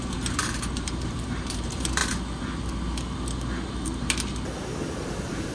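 Coins dropped one at a time into the coin slot of a coin-operated laundromat washer, each landing with a short metallic clink, about four in all, over a steady low machine hum.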